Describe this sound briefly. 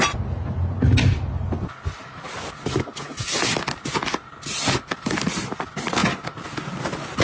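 Household items being handled and set into a plastic storage bin: a long string of sharp taps, knocks and rustles as packaged toilet paper rolls and boxed soap bars are placed and arranged.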